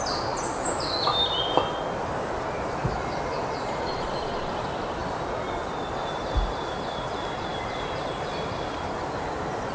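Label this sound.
spoon and bowl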